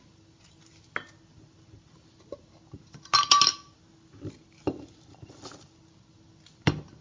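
Glass mason jar and its metal lid and screw band handled on a plastic cutting board: scattered clicks and knocks, a cluster of clinks with a brief ring about three seconds in, and a sharp knock about six and a half seconds in.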